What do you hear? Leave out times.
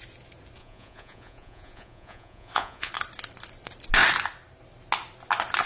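Kinder Joy egg packaging handled and opened: a sharp click.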